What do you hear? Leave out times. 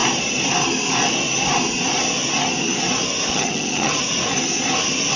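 Handheld butane torch hissing steadily as its flame is passed over wet acrylic paint to pop surface bubbles.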